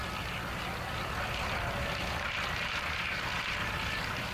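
A Fieseler Storch-type light aircraft's engine and propeller running as it taxis across grass. A steady rough drone swells and fades slightly, with wind rumbling on the microphone underneath.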